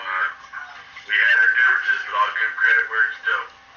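Speech: a man talking, louder from about a second in, the words not made out.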